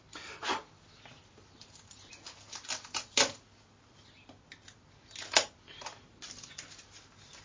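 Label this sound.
chisel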